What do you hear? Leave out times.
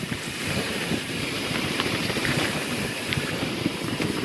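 Mountain bike, a YT Jeffsy 27, riding fast down a dirt flow trail: wind rushing on the camera microphone over the hum of knobby tyres on dirt, with many small clicks and rattles from the bike over bumps.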